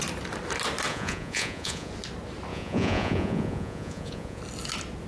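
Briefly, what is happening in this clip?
Handling of a plastic baby-carrot snack pack.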